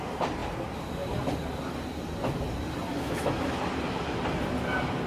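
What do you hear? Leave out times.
Cabin sound of a KiHa 40 diesel railcar under way: a steady low rumble of engine and wheels on the rails.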